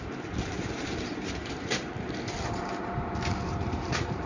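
Plastic packaging crinkling as a saree is unwrapped and handled, with a few sharp clicks over a steady background hiss.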